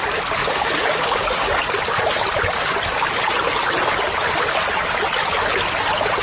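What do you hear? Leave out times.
Shallow stream flowing over rocks, a steady trickling and babbling rush of water.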